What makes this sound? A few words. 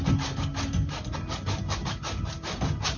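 paintbrush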